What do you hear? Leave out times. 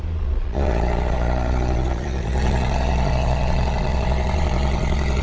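Mini John Cooper Works GP's turbocharged four-cylinder engine at its first start-up after a high-flow sports catalytic converter was fitted, heard at the twin centre tailpipes.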